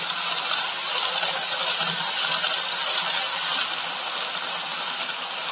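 Dapol N gauge HST model train running past on the track, a faint whirring hiss of motor and wheels on rail that swells as it passes and fades away near the end.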